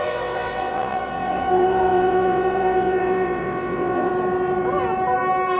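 Several military bugles holding a long call in parts, sounding together like a chord, with a lower note joining about one and a half seconds in and held to the end.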